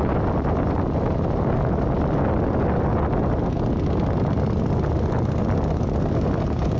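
Kawasaki Vulcan 900's V-twin engine running steadily while riding at low speed, with wind noise on the microphone.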